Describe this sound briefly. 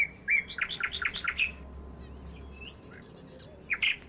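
Finches chirping in bursts of rapid, high trilled notes separated by pauses.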